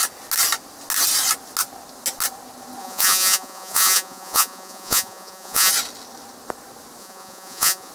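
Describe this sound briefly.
Small magnetic balls clicking as they snap onto one another and onto the tabletop, in irregular single clicks and short clusters.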